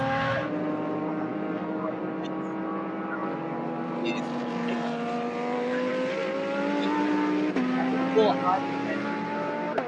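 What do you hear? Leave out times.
Race car engines pulling hard on track, their pitch climbing and dropping back again and again as they change gear.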